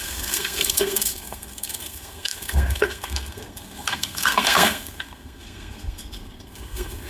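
Dry straw bedding rustling and crackling as a hand rummages in it and pulls out handfuls, in irregular bursts with the loudest about four and a half seconds in.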